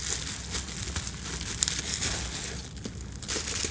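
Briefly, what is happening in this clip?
Plastic bubble wrap crinkling and rustling as it is handled and pulled open, with scattered small sharp crackles.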